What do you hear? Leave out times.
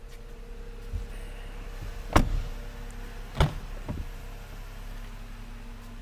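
A handful of sharp knocks and clunks.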